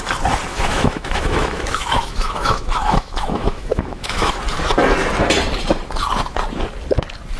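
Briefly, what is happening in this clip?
Freezer frost being eaten: a metal spoon scraping and scooping through a mound of soft frost, and the frost crunching as it is bitten and chewed, a dense run of crackly crunches.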